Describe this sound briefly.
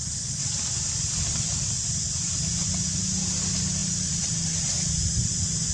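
Outdoor ambience: a steady high-pitched hiss with a low rumble of wind on the microphone.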